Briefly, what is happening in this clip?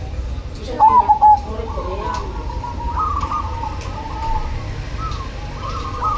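Zebra dove (perkutut) singing.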